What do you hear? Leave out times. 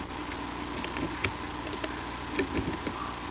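Bald eagles feeding on a stick nest.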